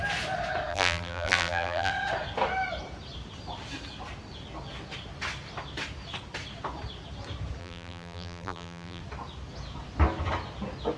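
A rooster crowing once, a single long call lasting about three seconds from just after the start. Faint clicks and taps follow.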